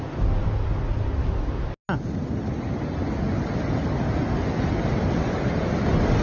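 Muddy floodwater rushing in a torrent down a street: a steady, dense wash of noise. The sound drops out for a moment about two seconds in, then the rushing goes on.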